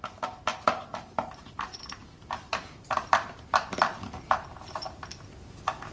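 Screwdriver tightening a screw on a wire clamp: a run of sharp, irregular clicks, two or three a second, thinning out after about four seconds.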